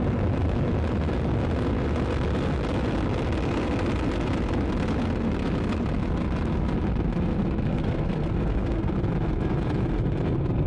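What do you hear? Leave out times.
Ariane 5 ES rocket in powered climb just after liftoff: steady, loud noise of its two solid rocket boosters and Vulcain main engine.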